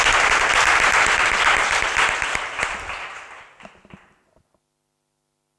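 Applause from a small gathering, separate hand claps audible, thinning out and dying away about three and a half seconds in.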